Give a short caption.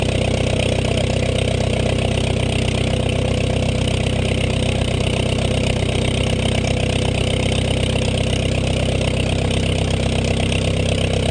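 The Ryan STM's Menasco four-cylinder inverted inline air-cooled engine idling steadily on its first run in 35 years.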